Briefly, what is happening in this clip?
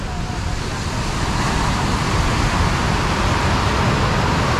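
Ocean surf.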